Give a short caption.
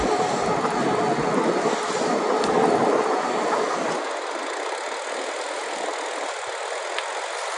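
Riding noise from an electric-assist bicycle: wind over the microphone and tyres on the road surface.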